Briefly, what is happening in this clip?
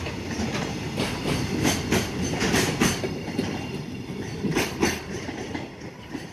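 Freight train's container flatcars rolling past at speed, wheels clicking and clattering over the rail joints over a steady rumble.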